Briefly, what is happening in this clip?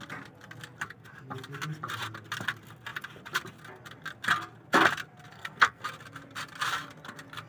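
A large kitchen knife scoring raw chicken legs on a steel platter: irregular scrapes and clicks of the blade against the metal, with a few louder knocks.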